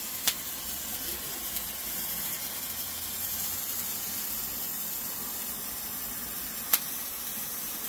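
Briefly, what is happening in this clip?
Handheld colour sparkler fizzing with a steady hiss, broken by a few sharp cracks.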